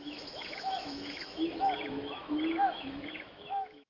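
Birds calling in a natural soundscape: repeated short arching whistled notes, about two a second, over a light background hiss.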